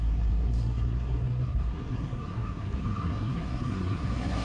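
Car on the move in traffic: a steady low rumble of engine and road noise, a little louder in the first second or so.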